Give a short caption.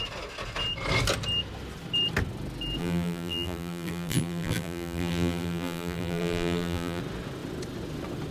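Pickup truck.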